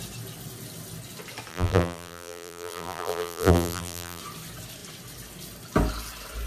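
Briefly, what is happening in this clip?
Kitchen tap running into a stainless steel sink during dishwashing, with a steady splash of water.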